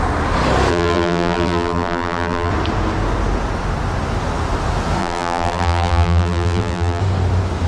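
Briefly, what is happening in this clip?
City street traffic noise heard from a moving electric scooter, under a steady low rumble, with scattered short clicks and knocks.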